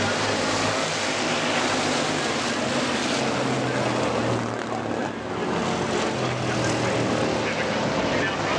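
A pack of dirt-track stock cars racing, their engines running hard together as one loud, steady drone whose pitch shifts as the cars go through the turn.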